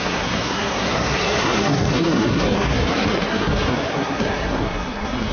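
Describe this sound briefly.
Small waves washing up on the shore, with wind buffeting the microphone.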